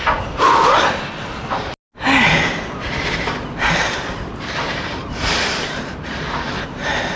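A man breathing hard from exertion right at the microphone, quick puffs about two a second, with a short voiced groan early on.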